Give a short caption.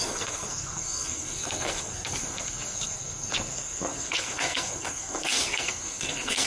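Split bamboo strips tapping and clacking against each other as they are laid out and handled on grass, in scattered bursts, over a steady high insect drone.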